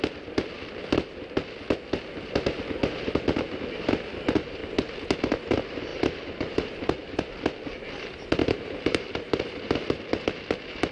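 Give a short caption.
Fireworks going off in a continuous barrage.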